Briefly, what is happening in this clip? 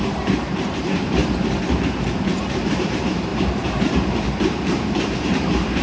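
Steady, loud din of a basketball arena during play: a dense, even rumble with a faint, fast, even ticking over it.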